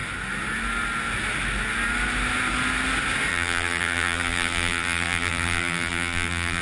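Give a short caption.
Ski-Doo 800 snowmobile's two-stroke engine running at speed, its pitch rising and falling again and again as the throttle changes, over steady wind and track rush.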